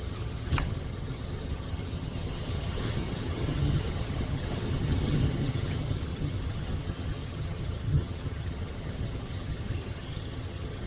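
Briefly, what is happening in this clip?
Coloured pencil shading on a paper tile: a faint, steady scratching of the pencil lead on paper.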